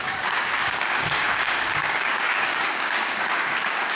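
Audience applause: many hands clapping steadily, easing off slightly near the end.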